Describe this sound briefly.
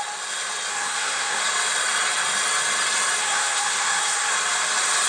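Small steam locomotive standing in steam, with a steady hiss of steam blowing off.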